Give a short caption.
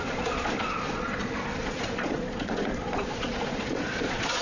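Dog sniffing and nosing around inside a cardboard box.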